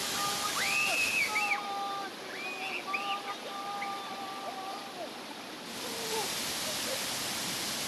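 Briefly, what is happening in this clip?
Steady rush of a waterfall and its rocky stream, running water close to the microphone.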